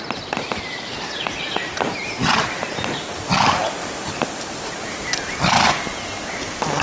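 A ridden horse snorting, four short forceful blows out through the nostrils a second or two apart, over faint hoofbeats on gravel.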